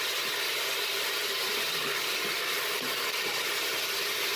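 Shredded zucchini sizzling steadily in hot oil as it browns, with a single light click about three seconds in.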